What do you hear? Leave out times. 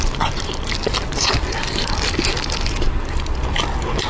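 Close-miked eating of soft, sesame-glazed braised meat off the bone: steady wet chewing, biting and lip smacking, a dense run of sharp smacks and clicks.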